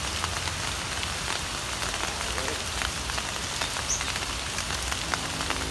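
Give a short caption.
Light rain falling steadily, a faint even hiss, with a few brief high chirps or ticks scattered through it.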